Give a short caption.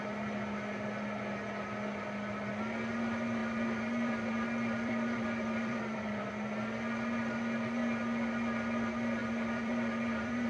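High-powered countertop blender running continuously, blending beetroot and carrot with water into juice.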